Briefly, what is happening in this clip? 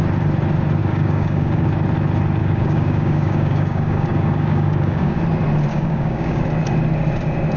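Weichai WP6NG210E50 natural-gas engine of a Higer KLQ6935GC5 city bus, running with a steady low drone.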